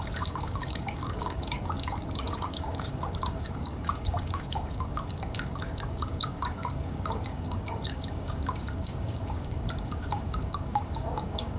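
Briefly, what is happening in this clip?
Water trickling and dripping steadily: many small, quick drips over a low, steady rumble.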